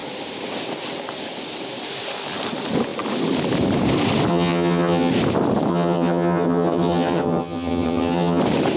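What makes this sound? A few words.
wind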